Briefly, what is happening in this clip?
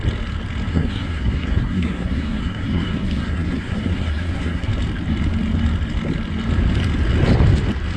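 Wind rumbling on the microphone and rolling noise from a bicycle being ridden.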